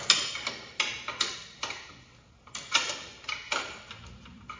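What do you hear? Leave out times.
Hand wrench ratcheting and clinking on metal as bolts holding a hydraulic control valve bracket are tightened: sharp, irregular clicks in short runs with pauses between them.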